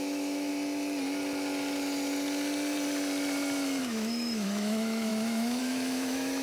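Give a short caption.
Caterpillar crawler dozer's diesel engine running steadily at high throttle under load.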